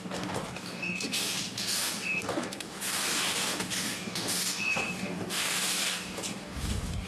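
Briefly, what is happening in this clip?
Production-line machinery on a factory floor.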